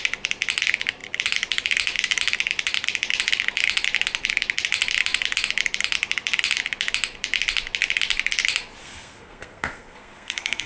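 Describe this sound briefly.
Fast, continuous typing on a custom Glacier 80 mechanical keyboard with lubed Holy Panda tactile switches on a polycarbonate plate, GMK keycaps and Durock stabilisers: a dense stream of keystroke clacks with a few short pauses.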